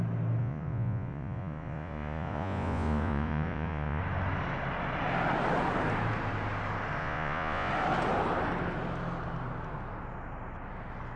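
Fire engine's diesel engine running with a low, steady drone as the pumper moves off and idles up the street. Road noise swells twice, about five and a half and eight and a half seconds in.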